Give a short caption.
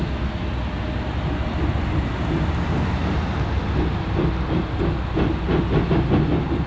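Small 0-4-0 tank steam locomotive working a train, its exhaust chuffing in an even rhythm over a hiss of steam, growing louder as it approaches.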